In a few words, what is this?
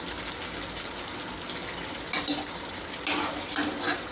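frying pan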